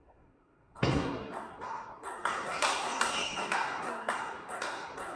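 Table tennis rally: the ball strikes paddles and table in quick sharp pings, about two to three a second, starting about a second in after a brief hush.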